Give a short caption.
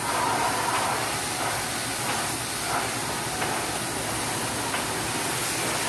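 Pressure-washer wand spraying high-pressure water against the cab of a semi truck, a steady hiss.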